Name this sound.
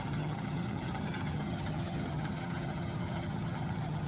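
combine harvester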